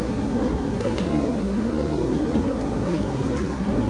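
Distant diesel-electric freight locomotives, GE four-stroke V12 units, running as the train approaches: a steady engine drone with a few held tones that step slightly lower about three seconds in.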